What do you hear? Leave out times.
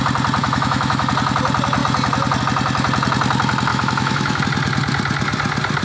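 Vikyno RV145-2 14 HP single-cylinder diesel engine running steadily on a test run, its firing strokes coming as a fast, even chug.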